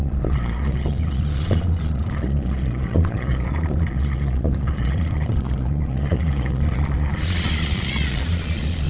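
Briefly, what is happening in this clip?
Steady low rumble of wind buffeting the microphone.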